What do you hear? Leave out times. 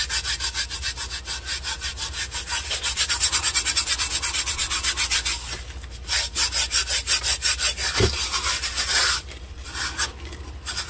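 Gloved hand rubbing glitter over a tacky tack-it-coated tumbler, working it in and burnishing off the excess: rapid back-and-forth rubbing strokes in long spells with short pauses, and a couple of light taps.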